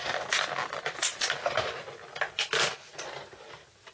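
Handling noise from a small fingerboard box being opened and the deck worked out of its packaging: a quick run of irregular scrapes, clicks and rattles that dies away about three seconds in.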